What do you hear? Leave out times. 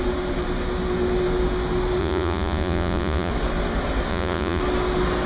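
Steady drone of the research ship R/V Knorr's machinery heard below decks.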